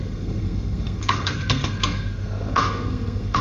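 Computer keyboard being typed: a quick run of keystrokes starts a little over a second in, then a few single clicks and a short burst near the end.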